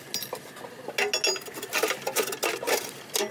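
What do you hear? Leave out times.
Steel parts of a homemade ammo-can stove clinking and knocking together as they are handled and fitted into the can: a series of separate sharp knocks and rattles.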